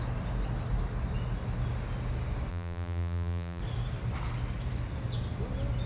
Downstairs is a repair shop, cars passing by, birds, airplanes... Nice spot! Recorded with a Perception 220, to a Fast-Track Pro on Logic.